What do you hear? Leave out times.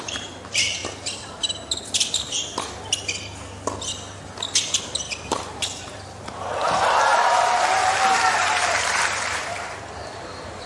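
Tennis rallies on a hard court: a run of racket-on-ball strikes and ball bounces.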